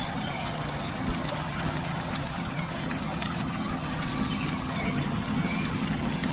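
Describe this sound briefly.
Small songbirds singing in short repeated trills and chirps over the low rumble of a diesel locomotive, which grows gradually louder.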